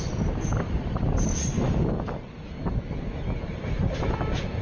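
Moving passenger train heard from the coach doorway: a steady rumble of the wheels on the rails with wind on the microphone, short high-pitched wheel squeals in about the first two seconds, and a few sharp knocks over the rail joints in the second half.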